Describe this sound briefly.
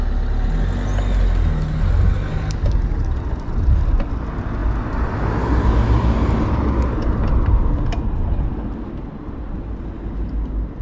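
Road traffic.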